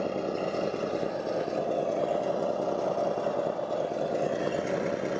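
Simulated engine sound idling steadily, without revving, played through the speaker of a GT Power RC car engine sound simulator fitted in a Tamiya Blitzer Beetle.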